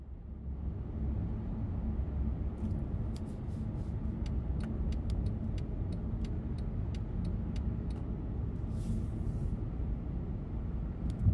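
Steady low road and engine rumble inside a car cruising on an expressway, with a scatter of faint clicks in the middle. Just before the end, a short two-note navigation chime, a higher note then a lower one, signals the next guidance announcement.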